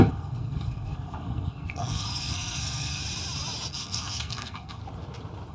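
A spinning reel's drag giving line in a high hissing buzz for about two and a half seconds as a hooked fish runs, starting about one and a half seconds in, after a short sharp sound at the very start.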